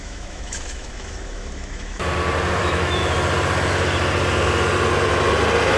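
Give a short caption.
Mercedes-Benz G-Class engine running at low revs as the SUV crawls over rocks, its pitch rising and falling with the throttle.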